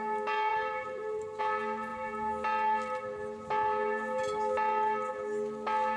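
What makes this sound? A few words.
church bell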